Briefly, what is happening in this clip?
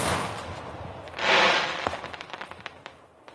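Daytime aerial fireworks shells exploding.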